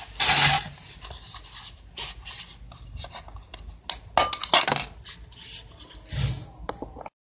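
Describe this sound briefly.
Clear plastic blister packaging crinkling and rustling in stop-start bursts as it is handled.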